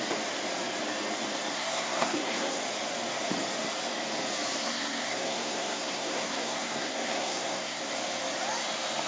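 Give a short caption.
Miele S7 Cat and Dog upright vacuum running at full suction through its powered hand tool with rotating brushes, picking up loose fluff from a mat: a steady rush of air with a faint steady hum.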